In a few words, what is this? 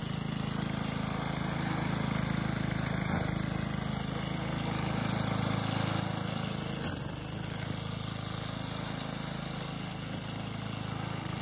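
string trimmer engine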